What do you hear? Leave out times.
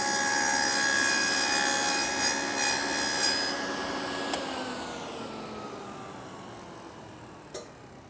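Table saw with a six-inch dado stack starting up and running.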